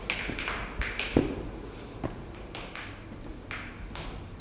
Edison power station
nterieur of the Edison Transformer Station in Jeruzalemská street, before the reconstruction. The building was designed by E.A. Libra in 1926 and was in function till 90 ies.